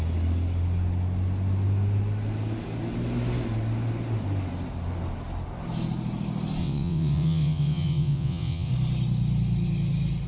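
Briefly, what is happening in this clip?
A 2015 Ram 2500's 6.7-litre Cummins turbo diesel with a 4-inch exhaust, heard from the cab through the open rear window, running as a steady low drone.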